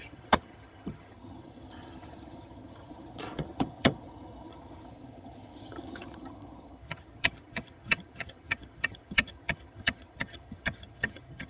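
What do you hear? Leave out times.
Kitchen knife chopping onion on a wooden cutting board: a few scattered knocks.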